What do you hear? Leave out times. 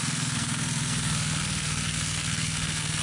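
A power tool running steadily while the rotor of an electric fan motor is cleaned.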